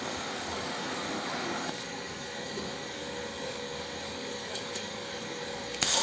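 TIG welding on a stainless steel car muffler: a steady hiss and hum. Near the end a much louder hiss rises suddenly for under a second and ends in a sharp click.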